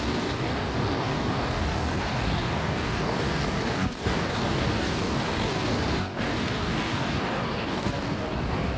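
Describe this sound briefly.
Starship SN8's Raptor rocket engines firing for the flip and landing burn: a steady, loud rocket roar that starts abruptly with the relight, broken by three brief dropouts.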